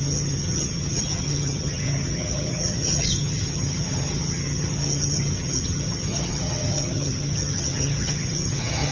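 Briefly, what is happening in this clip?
Steady high-pitched insect chorus with scattered short bird calls and a low steady rumble underneath.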